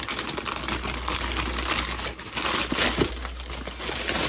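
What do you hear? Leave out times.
Camera packaging being unwrapped and handled, with continuous crinkling and crackling of wrapping.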